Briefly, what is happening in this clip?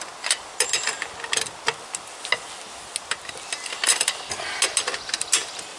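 Wheel lug nuts being loosened with a long-handled socket wrench: sharp metallic clicks and clinks of the socket and handle on the nuts, coming in irregular clusters.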